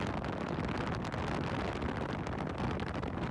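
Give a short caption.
Motorcycle riding at speed: a steady, loud rush of wind on the microphone over the rumble of engine and road.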